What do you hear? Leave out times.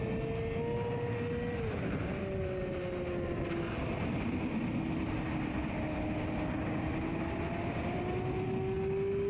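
Sport motorcycle's engine running under way, its pitch sinking as the throttle comes off and climbing again as it pulls.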